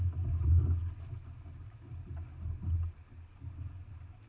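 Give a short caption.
Wind and water noise aboard a sailboat under sail: a low rumble of wind on the microphone and water along the hull that swells and fades in uneven gusts several times.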